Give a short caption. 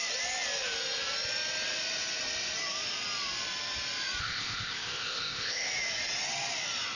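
Small toy quadcopter's electric motors and propellers whining in flight.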